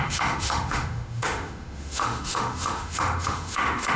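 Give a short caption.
Chef's knife rapidly shredding cabbage on a wooden chopping board.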